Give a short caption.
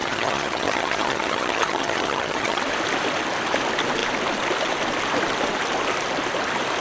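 Flowing creek water: a steady, even rushing.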